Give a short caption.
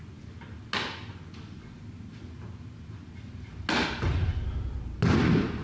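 Man bouncing on a slackline over crash mats.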